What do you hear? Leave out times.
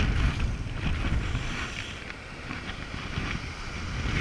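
Shallow surf washing in and out over sand, with wind buffeting the camera microphone.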